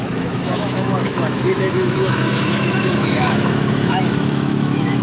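A car driving, heard from inside the cabin: a steady low engine and road hum. A child's voice is heard briefly at the start.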